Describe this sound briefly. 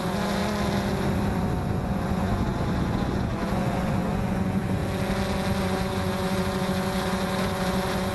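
XK X380 quadcopter's motors and propellers humming steadily in flight, heard close from its onboard camera.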